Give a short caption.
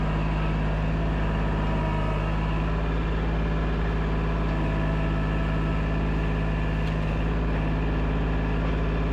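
Kubota compact tractor's diesel engine running at a steady speed.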